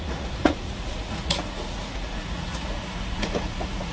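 Three sharp clicks in the first second and a half, a few fainter ones later, over a steady low hum.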